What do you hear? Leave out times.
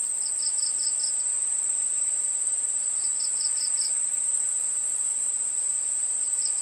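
Insects singing: a steady high-pitched buzz.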